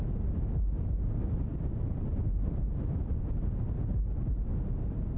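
Steady, deep white-noise rumble for sleep, with a slow heartbeat throb beneath it.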